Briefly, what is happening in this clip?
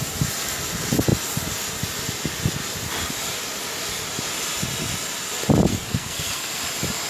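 A mass of packed matchsticks burning.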